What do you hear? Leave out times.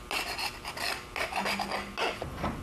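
Small hand file rasping the cut edge of a black ABS pipe fitting, deburring it so it fits cleanly before gluing.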